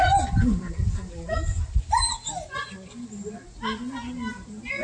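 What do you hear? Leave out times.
A handler's voice calling out to her dog.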